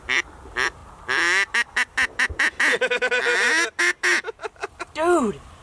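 Duck call blown by mouth in a run of quacks: two short notes, then a long string of rapid, wavering quacks, ending in one falling note. It sounds funny, not the kind of calling that brings birds in.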